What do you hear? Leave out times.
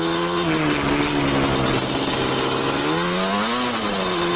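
Yamaha Banshee's two-stroke twin-cylinder engine revving up and down as the quad is ridden.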